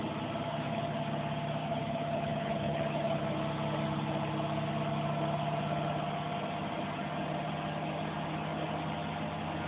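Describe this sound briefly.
Steady mechanical hum of a running motor, with a faint tone that slowly rises in pitch.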